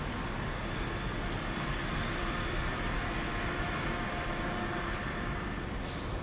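Steady background noise, a continuous rumble and hiss at an even level, with a short hiss about six seconds in.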